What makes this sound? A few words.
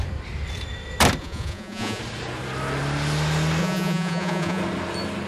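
car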